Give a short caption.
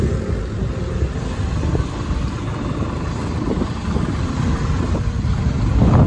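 A vehicle running on the road.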